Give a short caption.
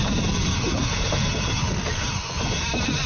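Small boat under way at trolling speed: its 60 hp outboard motor running with wind and water rushing past the hull.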